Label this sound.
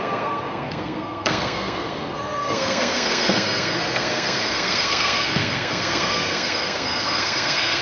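badminton racket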